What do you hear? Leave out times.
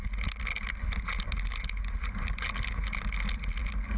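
Mountain bike rolling fast down a rough gravel track, heard from a camera riding along: a steady deep rumble of tyres and wind buffeting on the microphone, with constant small clicks and rattles from stones and the bike.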